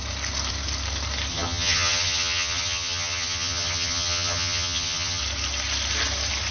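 Pabda fish (butter catfish) frying in hot oil in a pan: a steady, high sizzle that grows louder about one and a half seconds in as more fish are laid into the oil.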